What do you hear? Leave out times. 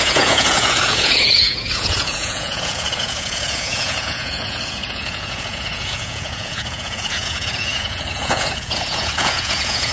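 Toy RC car's small electric motor and gears whining as it drives across concrete.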